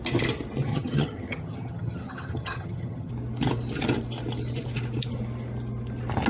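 Crab shells clicking and knocking against a pan as whole cooked crabs are set into simmering coconut milk: a handful of sharp clicks spread through, the clearest about half a second in and near the end. A faint low steady hum joins about one and a half seconds in.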